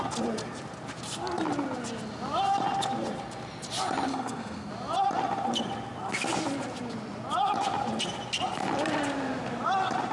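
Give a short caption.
Tennis rally.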